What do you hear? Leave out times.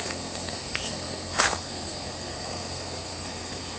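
Insects in dense vegetation singing steadily, a faint continuous high-pitched drone on two even tones.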